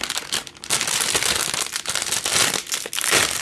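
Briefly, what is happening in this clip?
Clear plastic bags holding the kit's plastic runners crinkling and crackling as they are handled.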